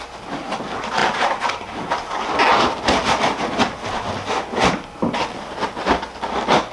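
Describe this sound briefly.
Stiff black foam packing blocks squeaking and scraping as they are pried and pulled off a 3D printer, in irregular rubbing strokes with a few sharper knocks.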